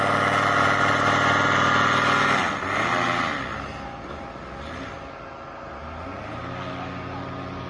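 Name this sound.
paramotor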